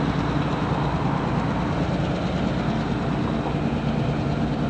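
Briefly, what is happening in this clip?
Distant EMD GP9R diesel locomotive engine running steadily as the train pulls away.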